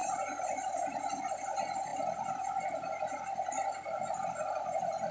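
Tractor-driven paddy thresher running steadily: a continuous rough whirr from the spinning threshing drum.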